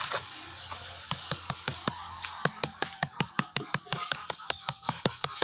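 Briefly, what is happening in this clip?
A knife blade tapping rapidly on the hard skin of a whole roasted pig (lechon) through its plastic wrap.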